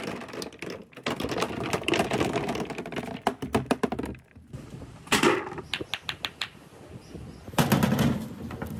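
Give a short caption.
Large glass balls rolling down a wooden marble-run board: a rolling rumble with many quick clacks and knocks as they strike the aluminium bars and wooden side rails.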